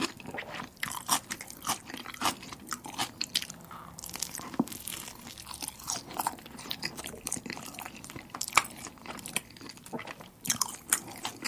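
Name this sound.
person eating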